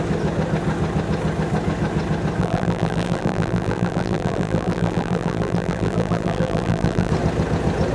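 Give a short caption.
A vehicle engine idling steadily with an even, low throb.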